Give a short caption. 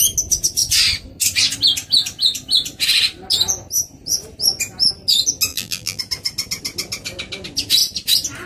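Long-tailed shrike (cendet) singing in a rapid, near-continuous run of chattering chirps with short high whistled notes mixed in.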